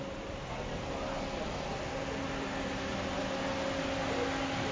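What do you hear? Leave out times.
Steady mechanical hum, a constant drone with several held tones over a background hiss.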